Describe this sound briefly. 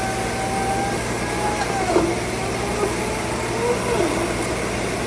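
Compressed air rushing through a dryer vent-cleaning hose pushed up the vent, a steady hiss with a wavering whine that glides up and down in pitch.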